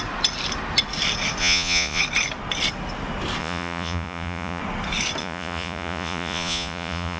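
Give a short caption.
Continuous rasping scrape on a hard surface, with many sharp clicks and knocks scattered through it.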